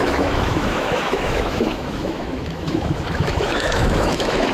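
Wind rumbling on the microphone over the steady wash of the sea.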